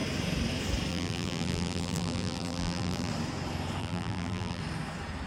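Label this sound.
tractor engine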